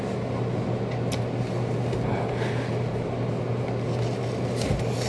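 Steady low hum and room noise in the hall, with a faint knock about four and a half seconds in.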